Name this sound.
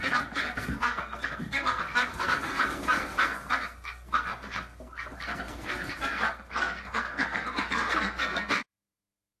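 duck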